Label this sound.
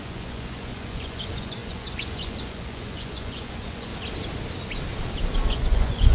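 dove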